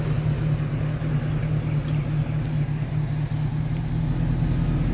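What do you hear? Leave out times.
Vehicle engine idling steadily, a low hum throughout.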